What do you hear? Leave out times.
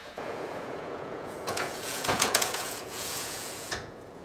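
Bakery kitchen work: clattering and knocking of pans, trays and utensils, with rustling handling noise between the knocks.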